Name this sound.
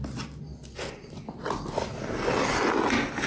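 knife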